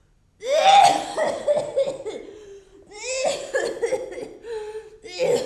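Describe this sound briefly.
A woman coughing and letting out wordless, broken cries.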